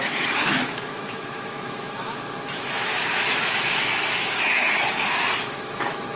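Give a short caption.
Fire hose stream spraying onto a burning vehicle, a loud hiss of water and steam that comes in several long bursts with short pauses, over a steady engine hum.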